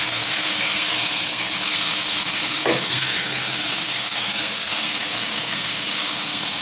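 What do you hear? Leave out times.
Broccoli and pork belly stir-frying in oil in a wok: a steady sizzle with the spatula stirring and scraping, and a couple of sharp knocks of the spatula.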